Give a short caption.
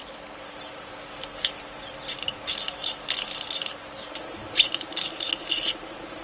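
Small 3D-printed resin model of an electric unicycle worked in gloved hands.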